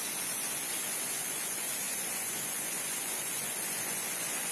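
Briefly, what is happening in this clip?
Heavy rain pouring down steadily on trees and ground, with water streaming off a roof's eave: an even, unbroken hiss.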